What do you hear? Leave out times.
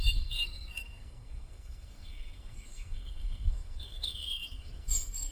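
Wild songbirds singing outdoors in a spring morning chorus: short, varied high phrases come one after another with brief gaps. A low rumble runs underneath.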